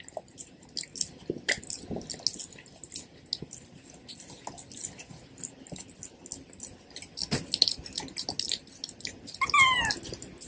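Pit bull licking and chewing peanut butter out of the end of a bone: a steady run of small, wet licking and smacking clicks. Near the end, two short, high, wavering calls come a little under two seconds apart.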